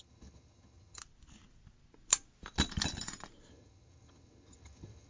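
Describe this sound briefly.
Small metal clicks and clinks from a brass pin-tumbler lock cylinder being handled as a shim goes in and the plug is slid out.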